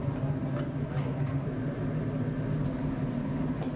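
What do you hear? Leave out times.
Kitchen dishes, pots and utensils clinking and knocking now and then over a steady low hum.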